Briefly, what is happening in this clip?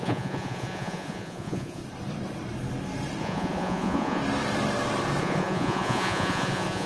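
A 1992 Honda Acty kei truck's small three-cylinder engine running as the truck drives, its note rising and falling with the throttle.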